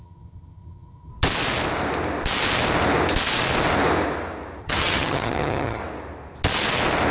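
A Ruger SR22 .22 LR semi-automatic pistol is fired five times at an uneven pace, starting about a second in. Each shot is sharp and followed by a long echo off the concrete of an indoor range.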